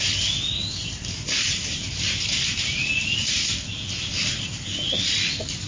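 A small bird calling faintly: a short rising whistle, repeated about every two seconds, with brief bursts of high hiss between the calls.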